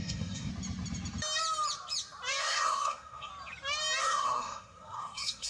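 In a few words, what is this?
peacock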